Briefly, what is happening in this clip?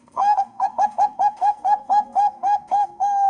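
A Thai zebra dove (perkutut bangkok) singing.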